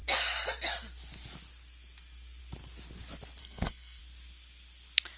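A single short cough about half a second in, then a sharp mouse click a few seconds later, over a steady low hum.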